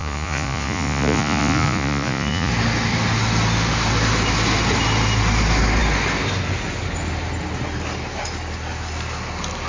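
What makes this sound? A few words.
dog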